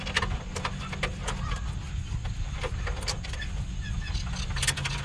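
Scattered light clicks and rustles of wiring and sheet metal being handled inside a heat pump's outdoor unit, over a steady low rumble.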